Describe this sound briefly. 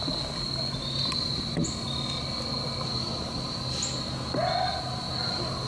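Crickets trilling in one steady high-pitched note.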